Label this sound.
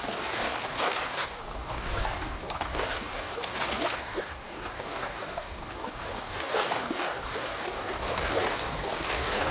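water splashing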